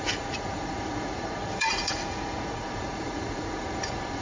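A metal pipe clinks sharply about two seconds in, with a lighter tap just after and a small click near the start. Under it runs the steady hum of the hydraulic pipe shrinking machine's pump motor.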